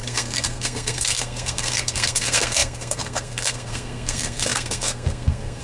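Trading cards and pack wrappers being handled: a run of light, irregular rustles and clicks, over a steady low hum.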